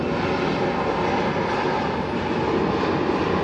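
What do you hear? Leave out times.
Gulfstream G650's twin Rolls-Royce BR725 turbofan engines spooling up to takeoff thrust.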